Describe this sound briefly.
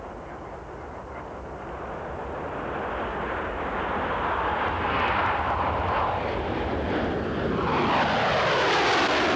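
Saab 37 Viggen fighter jet on afterburner, its jet noise growing steadily louder as it climbs out and passes close, with a sweeping, falling phasing whoosh as it goes by.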